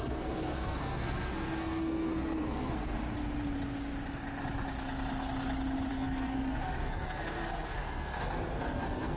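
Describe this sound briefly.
Heavy diesel truck engine running, its speed rising and falling.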